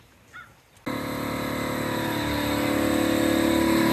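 Air compressor motor kicking on suddenly about a second in and running with a steady hum, growing slowly louder as it builds pressure.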